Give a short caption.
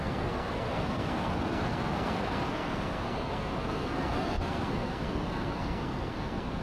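Ocean surf breaking and washing up a sandy beach: a steady, even rush of waves.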